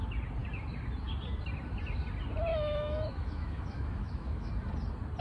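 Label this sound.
cat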